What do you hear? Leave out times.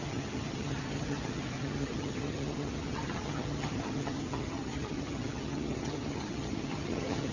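Hurricane rain pouring and strong wind blowing, a loud, steady rush with wind rumbling on the microphone.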